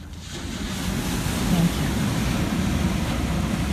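Beach ambience: a rushing noise of wind and surf swells up about half a second in and holds steady over a low rumble.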